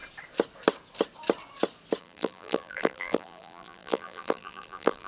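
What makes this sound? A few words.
knife chopping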